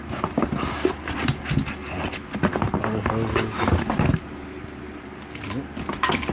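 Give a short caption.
Handling noise from unpacking: a cardboard box and its flaps scraping and knocking.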